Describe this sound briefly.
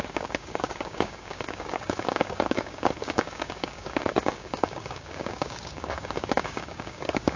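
Heavy rain falling on a tent and tarp: a dense, irregular spray of drops over a steady hiss. Rice is swished by hand in water in a steel bowl.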